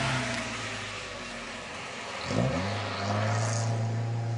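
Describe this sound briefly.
Rally car on a gravel stage approaching and passing at speed.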